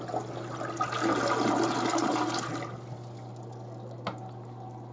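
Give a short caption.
Tank toilet flushing.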